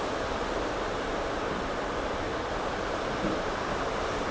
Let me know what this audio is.
Peaceful sounds of the ocean at night, lopping short audio file. Recorded with the Zoom H5 portable recorder and stock stereo X-Y mic attachment. Some loudness and EQ processing in SoundForge and Cubase.